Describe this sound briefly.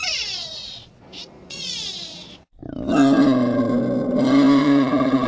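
Wild boar calling.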